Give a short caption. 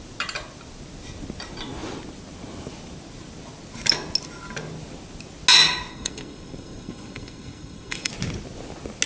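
Scattered metallic clinks and clanks of a wrench and steel parts being handled.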